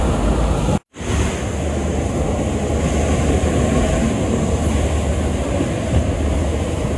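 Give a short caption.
Sea surf washing onto a sandy beach, a steady rush of breaking waves with wind rumbling on the microphone.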